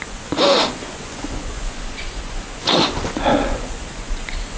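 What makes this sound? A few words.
person breathing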